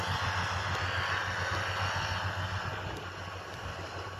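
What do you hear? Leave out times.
Fendt Vario 720 tractor's six-cylinder diesel engine running steadily under load while it drives front and trailed John Deere mowers through grass.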